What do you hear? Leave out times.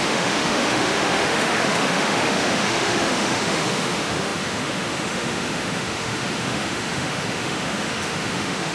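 Water rushing out of a dam's outlet culvert and churning into a concrete spillway channel.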